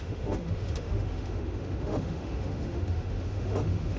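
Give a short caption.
A car driving on wet streets, heard from inside the cabin: a steady low road and engine rumble with tyre noise.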